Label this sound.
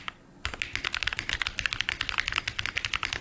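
mechanical keyboard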